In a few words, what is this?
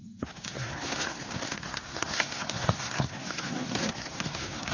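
packing paper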